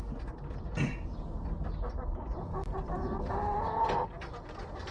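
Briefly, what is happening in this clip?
Chickens clucking and calling in a coop.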